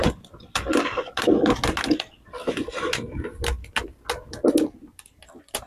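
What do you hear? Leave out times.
Dry grass and twigs rustling and crackling as they are pushed into a small open wood fire and catch, in uneven bursts of sharp ticks with short silent pauses between.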